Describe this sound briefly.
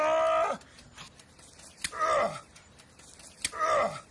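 A man's voice.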